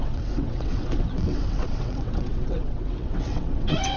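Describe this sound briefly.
A fishing boat's motor runs low and steady at slow speed, with a haze of wind and water noise.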